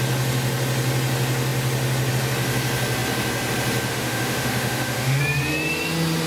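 Fadal 4020HT vertical machining center spindle running with a steady hum and a thin high whine, both stepping up in pitch about four and a half seconds in as the spindle is ramped up toward 10,000 RPM.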